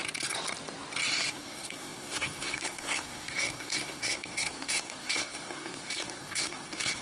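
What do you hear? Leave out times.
Hand gouge slicing shavings out of the hollow of a birch kuksa bowl.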